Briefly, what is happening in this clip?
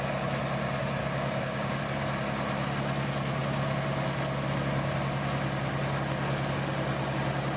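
Ferrari Cromo K40 compact tractor's engine running steadily while a rear-mounted mower cuts tall grass.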